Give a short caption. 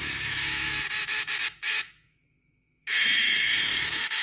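A cicada held in the hand giving its harsh, high, rattling buzz, the distress call of a cicada that has been caught. The buzz stops dead and starts again many times.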